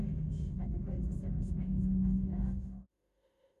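Steady low rumble with a constant hum inside a descending aerial tramway cabin, with faint voices of passengers mixed in. The sound cuts off suddenly about three seconds in.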